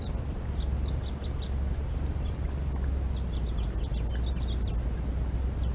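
A coyote lapping water from a steel bowl: faint quick ticks, a few half a second in short runs, over a steady low rumble and hiss that is the loudest sound throughout.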